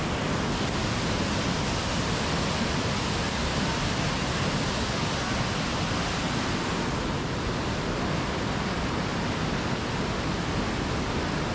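River water pouring over a concrete spillway into whitewater below, a loud steady rush.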